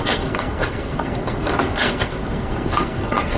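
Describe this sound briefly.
Close-up eating of buttered corn on the cob.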